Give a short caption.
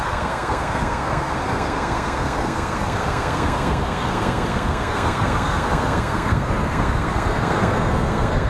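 Road noise inside a moving car: tyres hissing on wet asphalt over the low rumble of the car, growing steadily louder.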